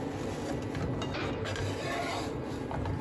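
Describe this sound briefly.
Plastic spatula scraping and shifting against a nonstick frying pan as a crepioca is worked loose from it.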